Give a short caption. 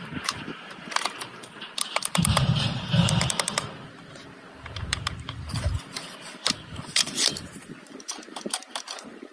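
Handling noises from a toy RC foam jet and its plastic transmitter: scattered clicks and taps, a stretch of scraping and rustling of foam and polystyrene packing, and a few low thuds.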